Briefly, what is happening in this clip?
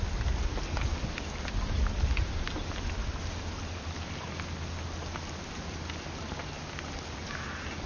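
Light rain pattering.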